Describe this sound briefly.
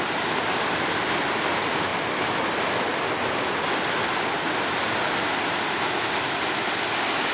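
Whitewater rapids of a mountain river rushing over rocks and logs: a steady, unbroken rush of water.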